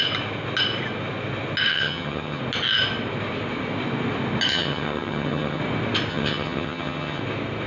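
Steel spoon clinking and scraping against glass bowls while whisked yogurt is scraped out over raw chicken: about eight scattered sharp clinks, two of them ringing briefly.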